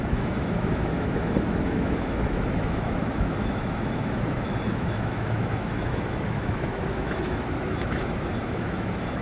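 Steady outdoor background noise with a low rumble and a faint steady high whine, starting after a moment of silence. A few faint footsteps on a dirt footpath come near the end.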